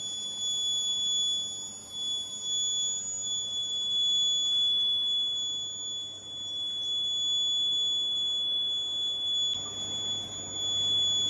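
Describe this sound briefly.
Lathe cutting tool squealing against a spinning metal roller during a turning cut: a steady high-pitched whistle over the low hum of the machine.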